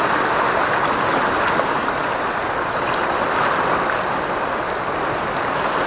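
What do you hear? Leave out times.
Sea waves washing against a rocky shore: a steady rushing that swells gently now and then.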